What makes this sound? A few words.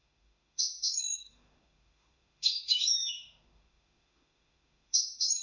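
goldfinch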